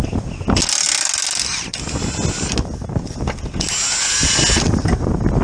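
Milwaukee cordless impact wrench hammering on a bolt under the car in two bursts of about a second each: one about half a second in, the other about three and a half seconds in.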